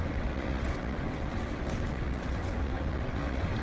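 Low steady background hiss of room tone, with a few faint small clicks.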